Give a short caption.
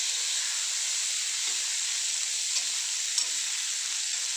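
Oil and chopped garlic sizzling faintly in a stainless steel wok.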